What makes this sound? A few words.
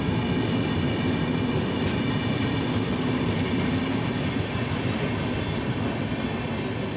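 train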